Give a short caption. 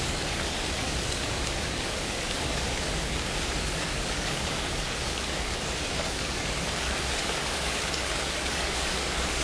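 Steady rain falling on a surface, an even wash of drops with the odd louder drop.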